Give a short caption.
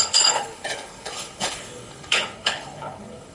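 Irregular metallic clicks and clinks of a wrench working on a bolt to free the exhaust muffler of a tractor engine.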